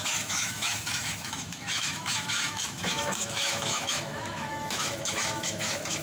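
Metal spoon stirring and scraping around a heavy pan of thin wheat-milk halwa batter as sugar is mixed in: a run of short scrapes and light clinks.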